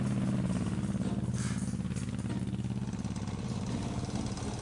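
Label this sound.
motorcycle engine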